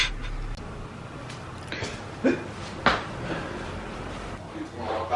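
A man's short laugh, then two sharp knocks about half a second apart, and faint voices near the end over a steady low hum.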